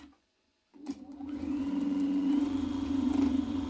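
Electric domestic sewing machine stitching two pieced quilt rows together. It starts about a second in after a short knock, speeds up, then runs steadily with the fast rattle of the needle.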